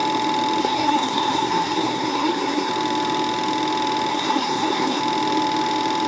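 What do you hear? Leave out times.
Home-movie film projector running: a steady mechanical whir with several constant tones.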